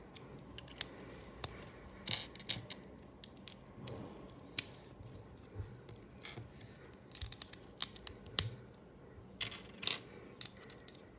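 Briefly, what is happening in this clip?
LEGO plastic bricks clicking as they are pressed together by hand and picked off a glass tabletop: a run of irregular sharp clicks.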